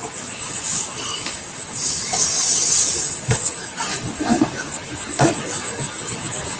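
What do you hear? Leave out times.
Handling noise close to the microphone.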